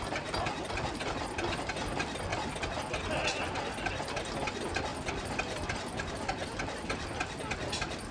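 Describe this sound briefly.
Deutz stationary diesel engine running on a cold start.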